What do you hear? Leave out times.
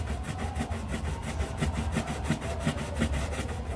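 Sock-covered hand rubbing black polish onto a wet leather boot.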